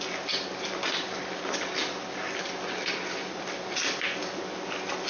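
Boiled corn on the cob being bitten and chewed close to the microphone: small irregular crunches and wet mouth clicks, roughly one a second, over a faint steady hum.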